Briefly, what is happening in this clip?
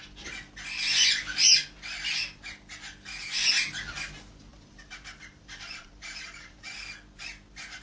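Many caged pet birds, budgerigars and cockatiels among them, chirping and chattering in a dense high twitter. It comes in several long bursts with quieter stretches between, with frequent short clicks throughout.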